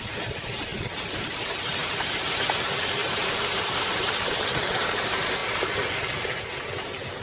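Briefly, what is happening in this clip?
Ride noise of a Coker Monster Cruiser picked up by cameras mounted on the bike: its 36-inch tyres rolling over brick pavers, with scattered rattles and clicks and a steady wind noise.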